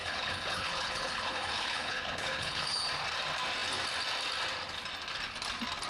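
Low-profile floor jack being rolled across a concrete floor by its handle, its casters rattling and clicking steadily for about six seconds. A dull thud follows near the end.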